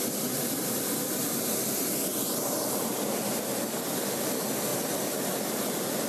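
Hot air balloon's propane burner firing in one long, steady blast of loud rushing noise, heating the envelope for lift.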